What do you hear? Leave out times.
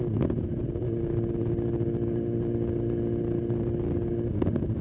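BMW S1000XR's inline-four engine running at low revs under way, its note holding nearly steady and easing slightly downward.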